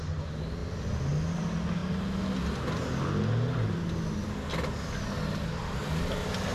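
Volkswagen Touareg 4x4 engine working under load on a muddy off-road climb, its revs rising and falling several times as the driver works the throttle.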